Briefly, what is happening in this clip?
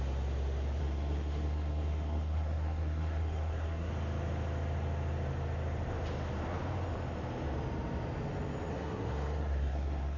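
Kenworth dump truck's diesel engine pulling through town, its low note dropping and picking up again several times as it changes gears.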